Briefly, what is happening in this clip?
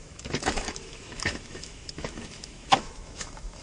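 Irregular crunching and clicking of dry fallen leaves and gravel under a mountain bike's tyres and the rider's feet.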